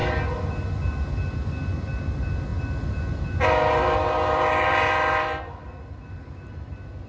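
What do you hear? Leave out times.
A freight train rolls past with a steady low rumble and a couple of clanks.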